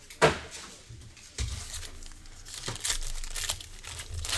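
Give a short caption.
Foil trading-card pack being torn open and crinkled by hand, with a few sharp clicks from handling the cards.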